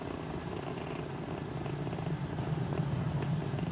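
Falcon 9 first stage's nine Merlin 1D engines firing during ascent, heard as a steady, noisy rumble that grows slightly louder.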